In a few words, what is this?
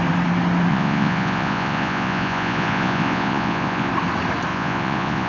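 traffic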